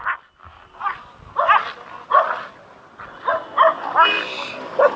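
Stray puppies whimpering and yipping in a string of short, high-pitched calls, each rising and falling, with brief pauses between them.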